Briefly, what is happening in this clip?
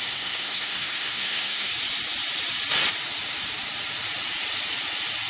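CO2 laser cutter working through 18 mm plywood: a steady, high hiss of the air assist blowing through the cutting head's nozzle onto the cut.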